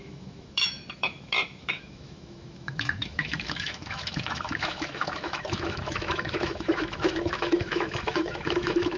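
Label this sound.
water pouring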